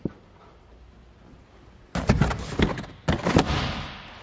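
Knocks and thumps from handling the fibreglass bow seating and underseat storage lids of a jet boat: a click just after the start, then a cluster of knocks about two seconds in and a louder pair about three and a half seconds in, fading into a brief rustle.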